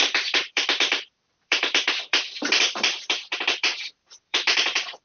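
Chalk writing on a blackboard: quick scratchy strokes and taps, in three runs with short pauses between.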